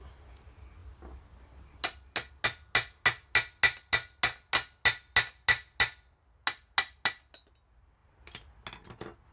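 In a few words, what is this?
hammer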